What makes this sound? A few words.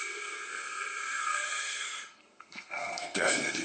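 breathing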